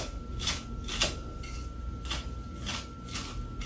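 Chef's knife chopping fresh cilantro on a wooden cutting board: a run of light, irregular chops, about two a second.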